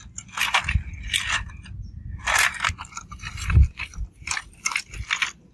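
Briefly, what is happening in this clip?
Gravel crunching and small stones clicking in irregular bursts as a die-cast toy Humvee is dragged over rocky ground.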